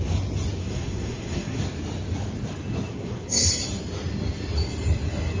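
Autorack freight cars rolling past with a steady low rumble of wheels on rail, broken by brief high-pitched wheel squeals. The loudest squeal comes about two-thirds of the way in.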